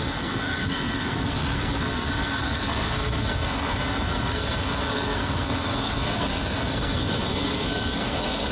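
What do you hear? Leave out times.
Airbus A320neo's Pratt & Whitney PW1100G geared turbofan engines running at taxi power as the airliner taxis closer, a steady jet rush that grows steadily louder.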